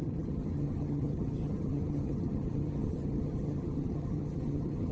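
Airbus A321neo in flight, heard inside the cabin at a window seat: a steady deep rumble of engine and airflow with a steady mid-pitched hum over it.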